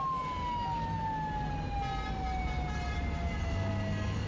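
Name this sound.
siren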